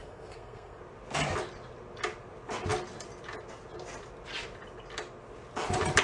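Honda CT70's small four-stroke single being kicked over, without choke, and not catching: a string of separate knocks and clacks from the kick-starter and engine turning over, with a longer, louder burst about five and a half seconds in.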